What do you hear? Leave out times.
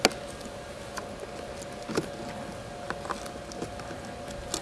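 Scattered plastic clicks and taps of fingers pressing down on a Panasonic Toughbook CF-30 replacement keyboard to seat its connection tabs, over a faint steady hum.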